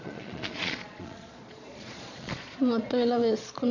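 Water splashing and sloshing as drumstick leaves are rinsed by hand in a steel bowl, with a couple of sharper splashes in the first second. A voice starts near the end.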